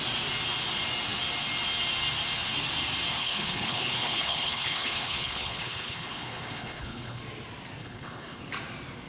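A high-speed electric blower or vacuum motor running with a loud rush of air and a high whine. About halfway through it is switched off and winds down, its whine falling steadily in pitch as the rush fades. A single sharp click comes near the end.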